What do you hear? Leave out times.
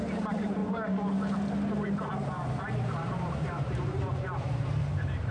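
Several folk-race cars racing together, their engines revving hard and rising and falling in pitch as they accelerate, shift and lift through the bends.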